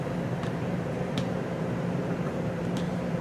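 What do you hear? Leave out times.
Steady machinery hum of a ship.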